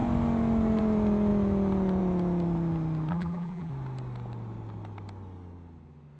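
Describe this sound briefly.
Car engine accelerating up through the gears.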